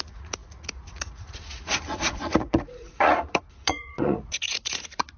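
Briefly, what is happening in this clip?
A quick string of close food-prep sounds on a wooden cutting board: scraping, rubbing, crackling and knocks.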